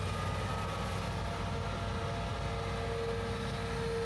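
Hitachi Zaxis 350LCH excavator's diesel engine running steadily under load as it lifts and swings a loaded bucket. A steady whine grows louder in the second half.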